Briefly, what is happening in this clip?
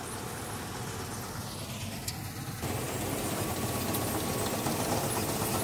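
Combine harvester running as it cuts standing crop: a steady drone of its engine and threshing machinery.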